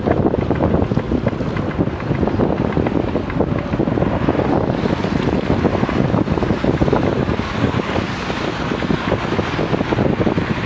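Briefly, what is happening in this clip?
Wind buffeting an action camera's microphone while cycling at about 23 km/h, with the hiss of tyres on a wet road and traffic driving alongside.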